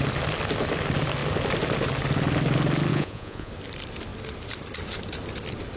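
Noodles boiling in a broth of sauce and vegetables in a wide aluminium pan, a steady bubbling with a low hum that grows louder until it drops off suddenly about three seconds in. Then comes a quieter stretch of sharp crackles and drips as the noodles are lifted high out of the pan.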